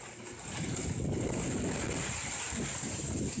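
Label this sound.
wind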